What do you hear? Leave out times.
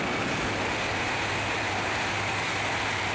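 E5 series Shinkansen train passing through a station at speed.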